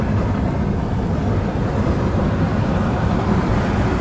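Geothermal steam vent at a geyser field, steam and boiling water rushing out of the ground with a steady, deep rushing noise.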